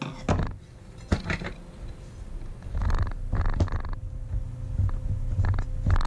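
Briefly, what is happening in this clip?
Clicks, clunks and scraping of a wheel guard being fitted onto the spindle collar of a Metabo W 22-230 MVT angle grinder and worked into place by hand, with the grinder switched off.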